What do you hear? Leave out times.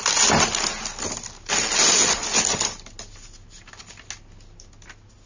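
Cardboard box being unpacked by hand: a small pocket knife slits the packing tape, and cardboard and packing are torn, scraped and crumpled in irregular bursts.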